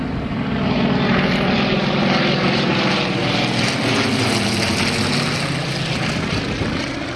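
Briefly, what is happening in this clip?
Light single-engine propeller aircraft flying overhead: a loud, continuous piston-engine and propeller drone, its pitch sliding up and down as the planes manoeuvre and pass.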